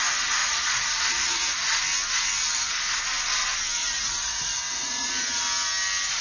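Electric head shaver buzzing steadily as it is run over the back of the scalp.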